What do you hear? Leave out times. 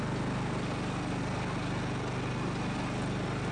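16 hp Kohler engine of a Simplicity riding mower running steadily while the mower is driven.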